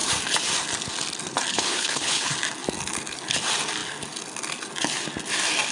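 Dry Maggi instant noodles being crushed by hand into fine crumbs, a continuous crackling crunch that swells with each grinding stroke of the hand.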